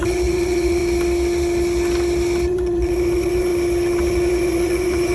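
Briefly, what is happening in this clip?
Electric pottery wheel's motor humming steadily while a Bison loop trimming tool scrapes the spinning clay bowl, shaving off ribbons of clay.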